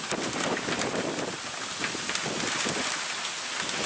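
Gusty storm wind buffeting the microphone in uneven surges, over a steady hiss of rain.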